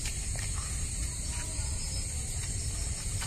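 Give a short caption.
Steady high chorus of night insects, crickets, over a low rumble, with a few faint ticks as the kindling fire catches.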